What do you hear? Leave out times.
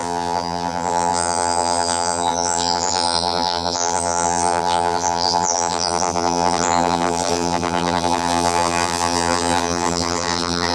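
A narrowboat's diesel engine runs steadily as the boats pass close by.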